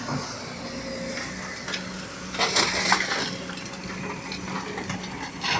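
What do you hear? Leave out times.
Kobelco 210 excavator's diesel engine running steadily.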